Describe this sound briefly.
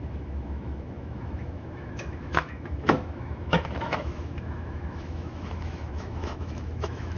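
Kitchen utensils knocking, tapping and scraping against cookware, heard as scattered sharp clicks and short scrapes over a steady low hum.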